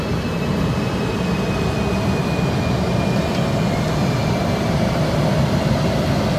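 Electric multiple unit running past along the platform: a steady rumble of wheels on rail, with a faint high whine that drifts slightly lower in pitch.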